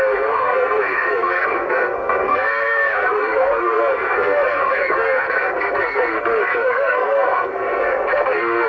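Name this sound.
radio transceiver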